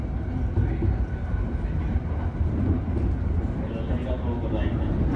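Electric commuter train heard from inside the passenger car while running: a steady low rumble from the wheels and running gear, with faint voices in the second half.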